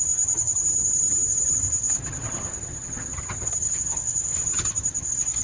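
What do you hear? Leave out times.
A flock of budgerigars and other small cage birds chirping and chattering.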